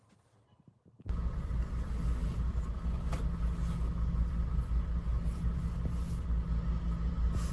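Steady low rumble of a moving car, engine and road noise heard from inside the cabin, with a faint steady hum above it. It starts suddenly about a second in, after a near-quiet moment.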